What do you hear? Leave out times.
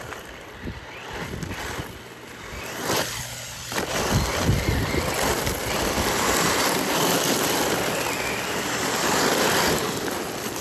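Losi TEN-MT brushless electric RC monster truck running flat out on loose gravel.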